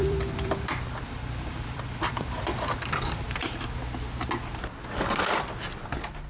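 Metal doorknob and lock being forced by hand: several sharp clicks about a second apart, then a short, louder rattle of the knob and latch about five seconds in, over a low steady hum.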